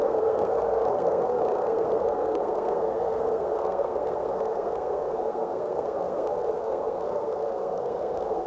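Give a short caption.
Steady, muffled rushing noise of a tugboat underway, its engine and the water churning alongside the barge blended together with no distinct beat.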